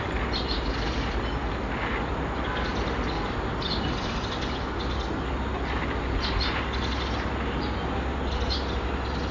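Outdoor city ambience: a steady hum of distant traffic with a low rumble, and short high-pitched chirps every second or so.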